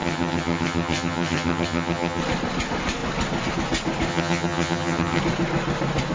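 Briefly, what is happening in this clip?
Two-wheel power tiller's single-cylinder diesel engine running, a loud, rapid, even chugging as the tiller is driven along.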